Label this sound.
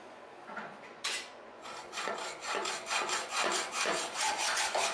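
file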